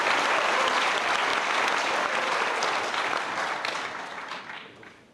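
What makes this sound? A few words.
audience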